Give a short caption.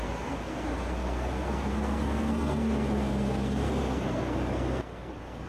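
City street noise dominated by a heavy vehicle's low engine rumble with a steady hum.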